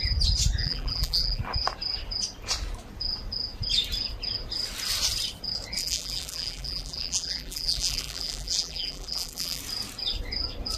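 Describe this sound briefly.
An insect trilling steadily at a high pitch in a fast, even pulse, with scattered short bird chirps.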